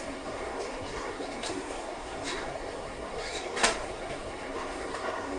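Small metal seat-latch parts from a Suzuki SV650 clicking and clinking against a steel seat tray as they are handled and fitted, with one sharper click about three and a half seconds in. A steady low hum runs underneath.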